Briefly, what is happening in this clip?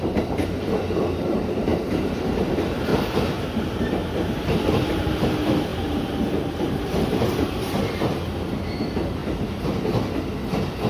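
JR East E257 series electric train pulling into the platform, its wheels clicking over the rail joints over a steady rumble as the cars roll past, with a faint whine as it slows.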